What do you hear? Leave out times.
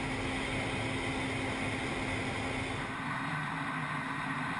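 Aircraft in flight: steady engine noise and rushing air that changes character at each cut between clips.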